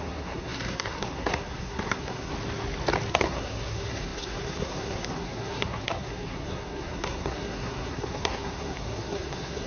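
Footsteps crunching on a gravel path, uneven short crunches every half second to second, over a faint steady hum.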